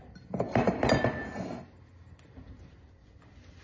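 A cluster of clinks and knocks against a large glass pickling jar as sliced cucumbers and other vegetables are pressed into it by hand. One knock leaves a short ringing tone. After about two seconds only faint handling noise remains.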